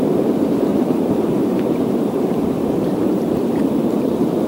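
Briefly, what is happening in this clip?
Steady rushing noise of sea water washing around shoreline rocks.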